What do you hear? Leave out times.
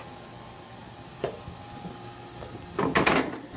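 Plastic anatomy muscle model being handled and moved: scattered knocks and bumps.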